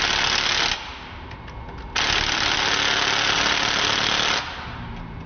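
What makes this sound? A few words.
impact wrench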